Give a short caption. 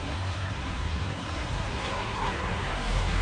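Street ambience in wet snow: a steady hiss of tyres and slush on a wet road.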